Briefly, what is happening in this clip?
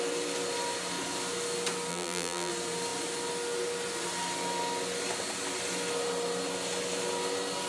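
Tornado CK14/1 upright vacuum cleaner running steadily as it is pushed over carpet, a continuous motor hum with a steady whine over a rushing of air.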